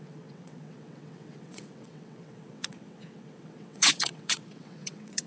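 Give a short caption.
Scattered sharp taps and clicks, about seven in all.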